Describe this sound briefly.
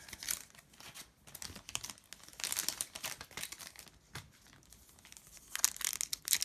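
Foil wrapper of a Panini Prizm football card pack crinkling and tearing as it is opened by hand.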